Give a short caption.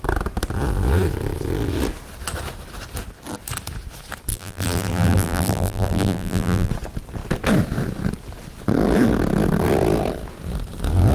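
A zipper on a fabric laptop bag being drawn back and forth in several separate strokes close to the microphone, with a few sharp clicks of the metal zipper pulls in between.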